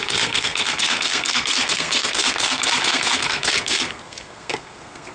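Hand trigger spray bottle squeezed over and over, spraying liquid rust remover in quick clicky hisses, stopping about four seconds in; one more short click follows.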